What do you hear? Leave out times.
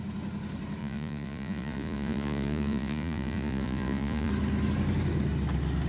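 Toyota 80 Series Land Cruiser winch truck's engine running under load, its speed rising and falling in steps and growing louder.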